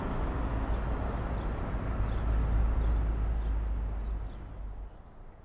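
Steady low rumble of tracked excavators' diesel engines running on a demolition site, with no hammering, fading out over the last couple of seconds.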